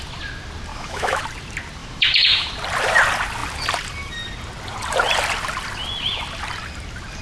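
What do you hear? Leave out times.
Birds chirping and calling.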